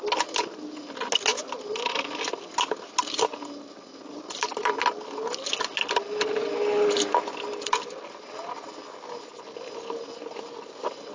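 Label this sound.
workbench handling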